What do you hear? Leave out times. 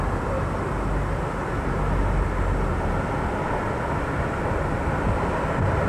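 Aerial firework shells bursting over a continuous low rumble of booms.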